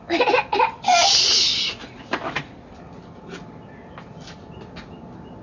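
A person's short laugh in a few quick pulses, running into a breathy hiss, then two quick clicks about two seconds in.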